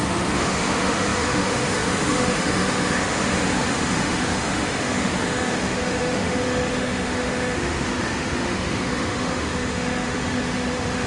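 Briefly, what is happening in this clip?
Horizontal baling machinery running.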